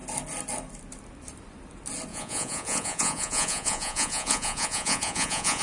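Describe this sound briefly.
Hand file scraping over the curved 5160 steel blade of a karambit in quick repeated strokes.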